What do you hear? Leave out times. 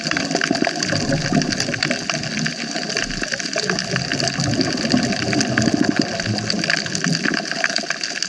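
Underwater sound on a coral reef: a steady, dense crackle of fine clicks over a wash of water noise.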